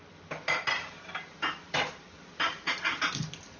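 A small dog's claws clicking and tapping on a wooden parquet floor: about a dozen sharp, irregular clicks as it gets down and walks off.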